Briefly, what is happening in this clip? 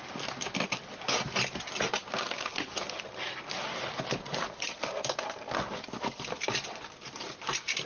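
Red box cutter slicing and scraping through clear packing tape on a cardboard box, with crackling tape and cardboard flaps being handled: a run of short sharp clicks and scratchy scrapes.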